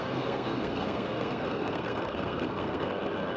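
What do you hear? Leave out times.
Pit bike's small single-cylinder engine running under way, its pitch rising and falling with the throttle, with wind on the microphone.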